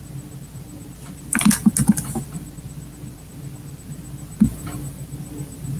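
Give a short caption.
A short flurry of computer keyboard clicks.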